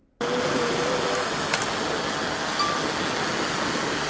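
Steady rushing outdoor background noise, starting about half a second in, with a faint short tone early on and a single click a little before two seconds in.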